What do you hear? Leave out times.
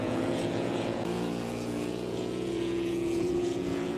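Classic racing motorcycles going past at speed, their engine notes rising and falling as they come by and change gear.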